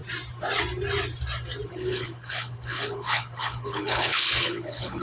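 Small paintbrush bristles rasping against a wall in quick back-and-forth strokes, about two to three a second, with one louder scrape about four seconds in.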